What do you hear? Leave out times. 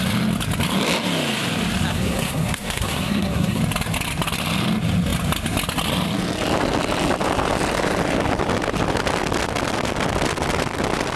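Twin supercharged Mercury Racing 575ci big-block V8s idling rough at the dock.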